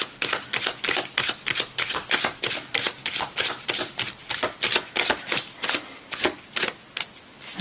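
A deck of tarot cards shuffled by hand: a quick, even run of card slaps, about four or five a second, that thins out and stops about seven seconds in.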